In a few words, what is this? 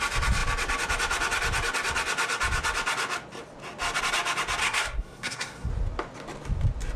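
sandpaper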